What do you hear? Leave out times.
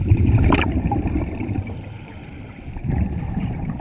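Scuba diver breathing underwater through a regulator.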